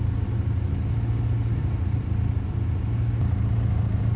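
Motorcycle engine idling steadily, with an even, unchanging low pitch.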